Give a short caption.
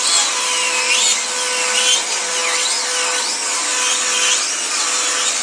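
Electric cut-off saw cutting into a slab of cẩm lai rosewood, a steady motor whine under the rasp of the blade in the wood.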